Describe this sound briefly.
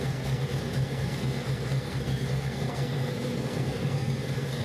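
Pontiac 461 cubic-inch stroker V8 running on an engine dynamometer: it holds steady at a fast idle around 1,800 rpm.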